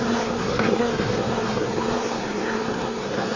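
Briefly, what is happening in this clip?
Honey bees buzzing in flight around the hive entrance, a steady hum from a busy colony with foragers streaming in carrying pollen. A couple of brief clicks break in.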